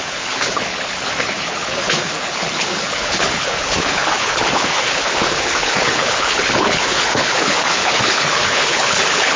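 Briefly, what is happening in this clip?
Rushing water of a small stream in a rocky gorge, a steady hiss that grows gradually louder, with scattered sharp knocks of footsteps on rock.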